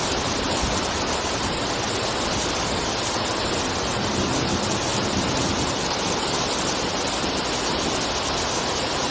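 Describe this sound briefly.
Steady heavy rain, an even unbroken hiss with no drops or thunder standing out.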